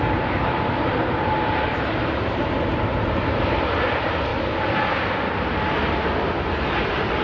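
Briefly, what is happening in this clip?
Twin GE90 turbofans of a Boeing 777-200ER at takeoff thrust during the takeoff roll: a loud, steady jet noise.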